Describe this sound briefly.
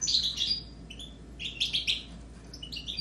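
Caged goldfinches and Raza Española canaries singing: runs of bright, fast twittering phrases broken by short pauses.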